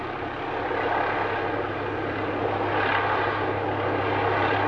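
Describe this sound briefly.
MD900 Explorer police helicopter, a twin-turbine NOTAR type with no tail rotor, flying low overhead. Its rotor and turbine engines make a steady low hum with a higher whine, swelling and easing gently in loudness as it turns.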